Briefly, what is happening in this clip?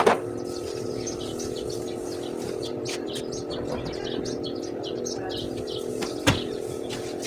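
Small birds chirping in quick, repeated calls over a steady hum.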